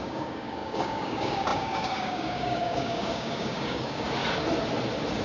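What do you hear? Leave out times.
São Paulo Metro train running into the station and past the platform on a curved elevated track. It rumbles steadily.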